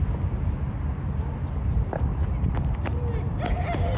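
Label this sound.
wind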